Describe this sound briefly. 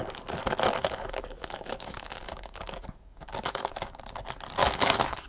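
Clear plastic bag crinkling and rustling as a motherboard I/O shield is unwrapped and handled.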